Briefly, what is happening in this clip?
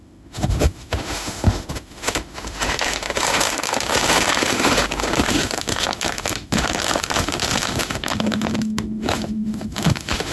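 Clear plastic MRE accessory packet being handled and torn open by hand.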